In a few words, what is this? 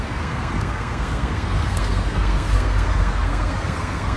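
background noise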